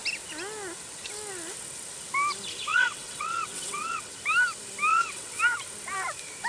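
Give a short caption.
African wild dogs twittering and squeaking: many short, high chirps.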